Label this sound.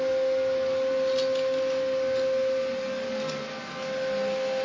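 machine hum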